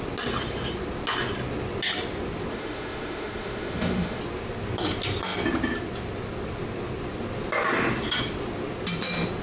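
Steel spatula scraping and clanking against a stainless-steel kadai and a steel bowl, with steel utensils knocking together: a string of sharp clanks and short scrapes, the loudest about seven and a half seconds in.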